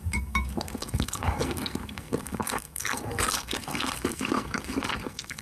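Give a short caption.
Close-miked crunching and chewing of crisp-battered fried chicken dipped in minced-garlic sauce: many sharp crackling bites in quick, irregular succession.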